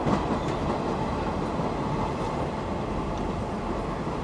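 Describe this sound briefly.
Passenger train rolling steadily over jointed track and yard switches, its wheels clicking over the rail joints in a clickety-clack under a continuous running rumble.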